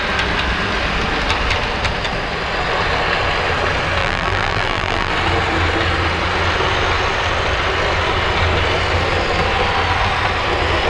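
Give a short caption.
OO gauge Lima Class 117 DMU model, converted to DCC, running along the track: a steady motor hum with wheel-on-rail rumble, quite quiet for an old Lima motor.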